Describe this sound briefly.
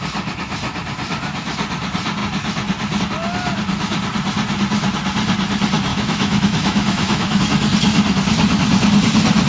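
SNCF 140 C 314, a 2-8-0 steam locomotive, working hard at the head of a passenger train, its exhaust beating in a steady rhythm that grows much louder as it approaches and draws close.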